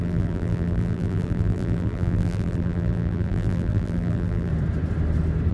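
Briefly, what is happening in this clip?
Steady low drone of a car driving at speed, heard from inside the cabin: engine hum and tyre noise on the road.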